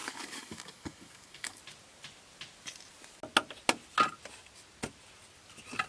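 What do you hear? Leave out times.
Green bamboo being knocked, tapped and cut by hand: scattered sharp knocks.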